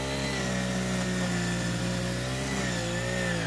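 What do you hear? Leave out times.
Backpack grass cutter (brush cutter) engine running at a steady high speed.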